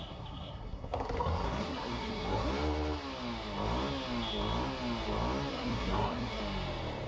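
Motorcycle engine idling, then blipped repeatedly by hand on the throttle from about half a second in, its pitch rising and falling with each quick rev. The engine is being revved to check the light white exhaust smoke it has been giving off.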